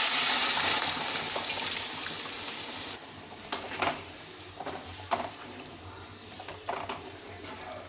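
Boiled mung dal poured into a hot kadai of fried fish head and spices, hitting the hot oil with a loud sizzle that fades over about three seconds. After that a spatula stirs it, knocking against the pan several times.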